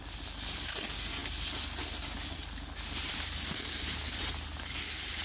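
Clear plastic sheeting rustling and crinkling as it is handled and spread out, with a couple of short knocks.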